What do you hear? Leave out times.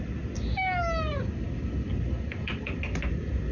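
Tuxedo cat meowing.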